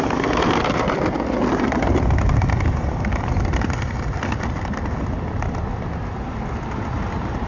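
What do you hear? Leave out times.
Street traffic noise of cars passing on a city road.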